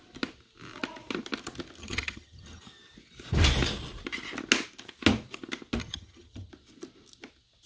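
Handling noises from a helmet being reassembled: its fabric-covered liner pads rustling and plastic parts clicking and scraping as they are pressed into the shell. The loudest scrape comes about three and a half seconds in.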